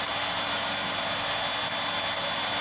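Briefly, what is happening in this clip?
A steady blowing machine noise with a constant low hum, like a running fan or blower. Over it come a handful of short, light clicks and taps as a small screwdriver works on an iPhone 6's aluminium rear housing.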